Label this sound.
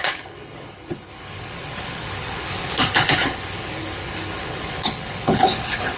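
frying pan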